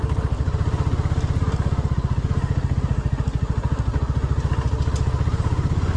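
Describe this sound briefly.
Royal Enfield Classic 350's single-cylinder engine running steadily, its exhaust pulses coming fast and even, with no marked revving up or down.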